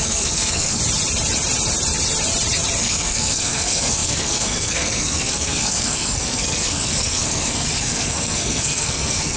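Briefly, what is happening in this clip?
Automatic stir-fry cooking machine running at heat level three, its stirring arm turning cured pork in hot oil in the steel pot, with a steady hiss of frying and machine noise.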